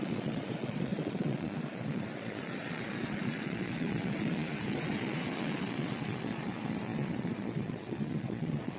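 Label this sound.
sea waves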